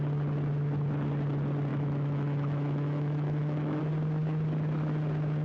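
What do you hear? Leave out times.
Brushless electric motor and propeller of an RC model Cessna 182 in flight, heard from a phone taped to the plane: a loud, steady drone.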